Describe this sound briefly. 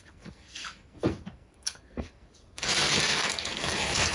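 Handling noise from cardboard packaging.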